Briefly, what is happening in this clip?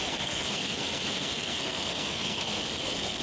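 Rain falling steadily, an even hiss.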